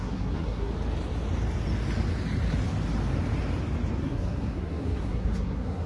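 Wind buffeting the microphone: a steady rushing noise with a low rumble underneath.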